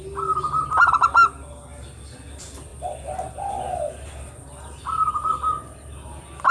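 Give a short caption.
Zebra dove (perkutut, Geopelia striata) singing.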